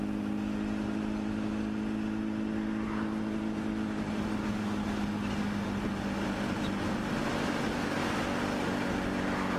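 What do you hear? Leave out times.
Sport motorcycle engine running at steady cruising revs, a constant engine hum held at even throttle, with wind and road rush over it.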